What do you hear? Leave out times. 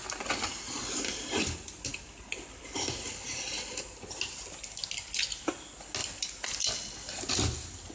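A parcel being unpacked by hand: packing tape cut and torn, the box opened and handled, and plastic bubble wrap crinkling and rustling. The sound comes as an irregular run of sharp crackles and knocks.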